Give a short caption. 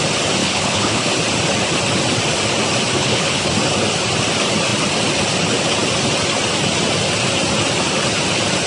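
Steady, loud rush of fast-flowing water from a mountain river or waterfall, even throughout.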